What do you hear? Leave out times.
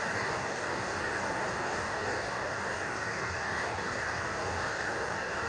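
Steady rush of river water pouring down a small rocky waterfall and foaming at its foot.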